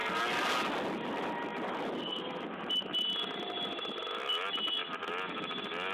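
Noisy street celebration: passing vehicles with held horn tones over a dense mix of voices.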